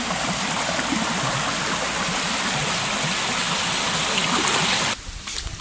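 Shallow stream rushing over rocks and stones, a steady wash of running water. It cuts off sharply about five seconds in, leaving a much quieter background.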